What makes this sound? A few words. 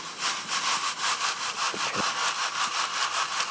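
sieve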